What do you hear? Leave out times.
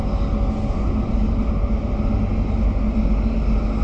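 Cabin noise of an MTR Airport Express CAF electric train running at speed: a steady low rumble from the wheels and track.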